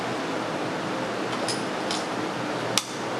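Steady whoosh of fans running, with a couple of faint clicks a little under one and a half seconds in and one sharp click about two and a half seconds in, from the laser engraver's power button and key switch being switched off.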